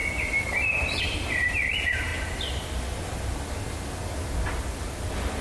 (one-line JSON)
{"title": "Milano, Italia - il cortile sul retro", "date": "2015-05-29 16:21:00", "description": "cortile molto calmo, cinguettii", "latitude": "45.46", "longitude": "9.21", "altitude": "124", "timezone": "Europe/Rome"}